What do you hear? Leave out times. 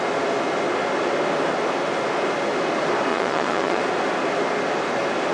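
Loud, steady railway noise. First a DB Class 360 diesel shunting locomotive runs close by.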